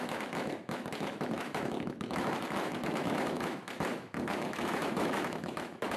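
Firecrackers exploding on the ground in a rapid, dense crackle of sharp bangs, many a second, with a few brief lulls.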